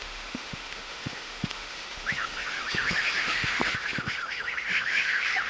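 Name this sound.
birds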